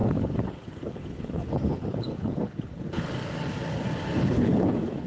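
Wind buffeting the microphone on a moving motorcycle, over the rumble of the ride and the road. Just past halfway it turns brighter and hissier.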